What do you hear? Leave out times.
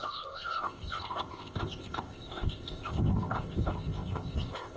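Aseel hen and her chicks calling: the chicks peep constantly in short, high calls.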